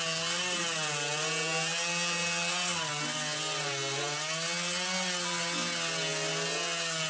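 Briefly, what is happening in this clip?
Gasoline chainsaw running at high speed as it cuts through a log.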